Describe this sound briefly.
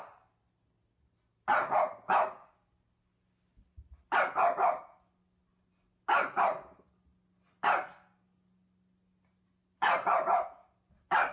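A puppy barking in short, high barks, one at a time or in quick pairs and triplets.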